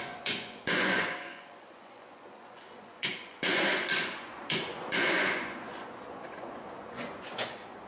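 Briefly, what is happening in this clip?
Hammer blows, metal on metal, on a tool set against a rusted brake rotor retaining screw to break the rust loose on its threads. The blows come in short runs: a quick flurry, a few spaced strikes.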